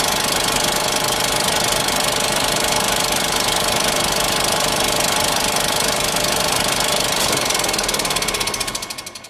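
Film projector running with a steady mechanical clatter, then winding down in a slowing rattle and stopping just before the end.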